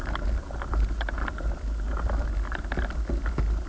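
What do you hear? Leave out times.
Ride noise from a mountain bike's onboard camera on a rough gravel track: a steady low rumble of wind and vibration with the crunch and rattle of tyres over loose stones. There are scattered small knocks from bumps.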